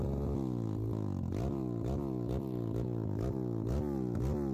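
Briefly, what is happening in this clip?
Dirt bike engine revved again and again. It starts with a few slow revs.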